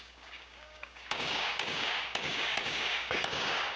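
A string of handgun shots, about seven sharp reports. They begin about a second in and come roughly half a second apart, with two in quick succession near the end.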